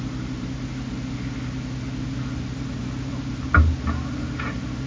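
Kart cross buggy's engine idling steadily, with a sharp thump a little under four seconds in and two fainter knocks just after.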